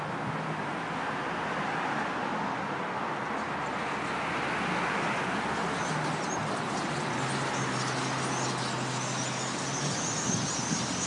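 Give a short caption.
Dense, steady chatter and squealing of calls from a huge flock of small blackbirds massed on and around power lines, with a low traffic hum underneath.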